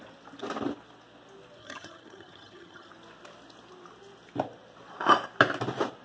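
A few short bursts of clatter and rustling from household things being handled, the loudest cluster about four and a half to five and a half seconds in.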